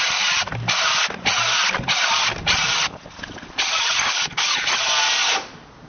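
Cordless electric planer cutting a checkout into the end of a timber beam, in about seven short bursts of high-pitched cutting noise separated by brief stops, then switched off near the end.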